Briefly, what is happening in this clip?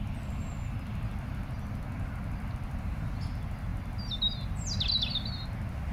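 Common starlings singing.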